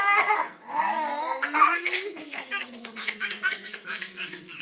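A baby laughing hard while being tickled, ending in one long laugh of quick pulses that slowly falls in pitch.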